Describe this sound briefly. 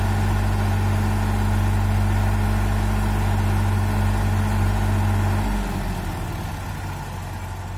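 Diesel engines of a Hitachi excavator and a Sonalika DI 47 RX tractor running while the excavator loads soil into the tractor's trolley.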